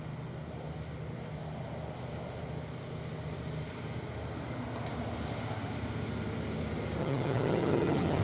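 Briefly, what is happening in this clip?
DL-class diesel-electric locomotive DL 9072 rumbling closer under power.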